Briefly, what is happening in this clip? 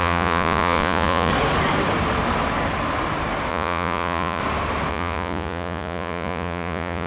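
A large motor coach's diesel engine pulling away and accelerating.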